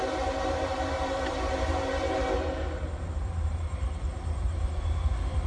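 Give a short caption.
A diesel locomotive horn blows two long blasts, one short and one long, the standard grade-crossing signal.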